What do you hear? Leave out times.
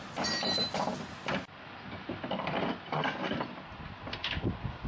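A string of irregular scrapes and knocks as a Mazda Premacy front strut assembly is worked up into the strut tower, its top mounting and studs rubbing against the tower's sheet metal as they come through the holes.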